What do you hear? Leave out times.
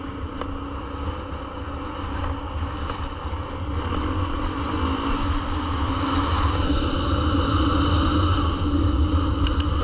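Dirt bike engine running under way on a trail ride, its pitch and loudness rising and easing as the throttle changes, with wind rumbling on the microphone.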